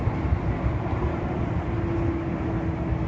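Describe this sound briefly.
Seibu commuter train running, heard from the driver's cab: a steady rumble of wheels on rail.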